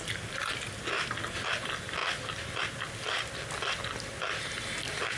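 A person chewing a mouthful of rice and dal close to the microphone, a steady chewing rhythm of about two chews a second that starts about half a second in.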